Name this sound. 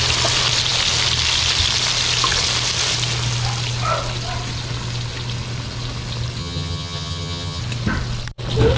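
frying fish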